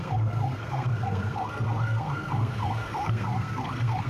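Siren yelping in a fast, even rise and fall of about four cycles a second, with a loud low thudding at an uneven beat underneath.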